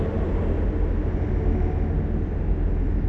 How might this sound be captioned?
Dark Scape Temple